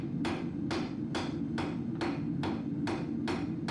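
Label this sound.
hammer on anvil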